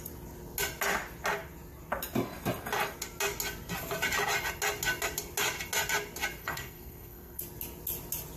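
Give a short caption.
Chopsticks clicking and scraping against a nonstick frying pan in quick runs of taps as minced garlic is stirred in oil.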